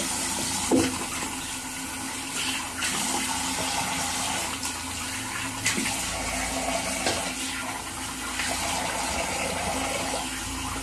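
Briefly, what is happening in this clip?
Tap water running steadily into a bathroom sink as shaving lather is rinsed off.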